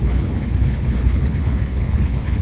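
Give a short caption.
A steady low rumble of outdoor background noise with no distinct events.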